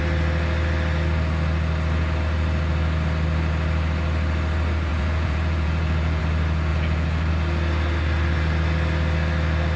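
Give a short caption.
Diesel engine of a fire brigade turntable ladder truck running steadily, an even low hum with no change in speed.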